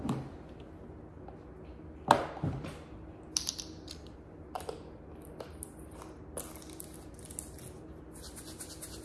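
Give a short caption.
A small plastic bottle of smelling salts being handled on a tabletop: scattered clicks and knocks as its cap comes off and is set down.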